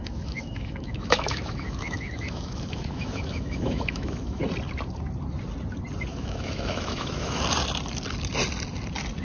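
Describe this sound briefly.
Water sloshing and splashing, with a few sharp splashes and several faint, short, high bird calls.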